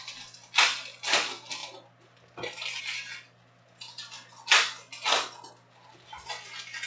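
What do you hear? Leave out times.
Foil wrappers of Topps Chrome trading-card packs crinkling and tearing as packs are ripped open one after another.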